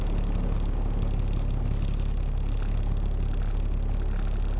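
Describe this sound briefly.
Box truck's engine running steadily with a low drone.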